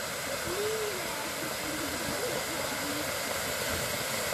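Two ground fountain fireworks hissing steadily as they spray sparks.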